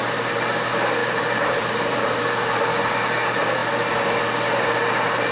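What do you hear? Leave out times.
Milling machine spindle running steadily, turning an insert boring bar down through the cylinder bore on its final finishing plunge: an even machine hum with no change in pitch.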